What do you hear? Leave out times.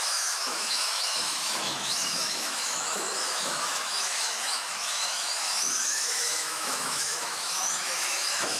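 Several small electric RC off-road cars racing: the high whine of their motors and drivetrains rises and falls as they accelerate and brake, with several whines overlapping.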